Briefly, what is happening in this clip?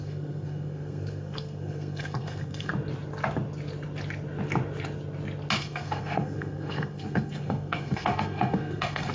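Wooden spoon stirring raw chicken pieces through a wet marinade in a bowl: irregular squelches and clicks of the spoon against the bowl, over a faint steady hum.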